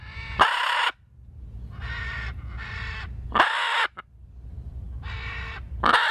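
Scarlet macaw squawking: harsh calls of about half a second each, four loud ones with three fainter ones between them. These are contact calls to another macaw flying overhead.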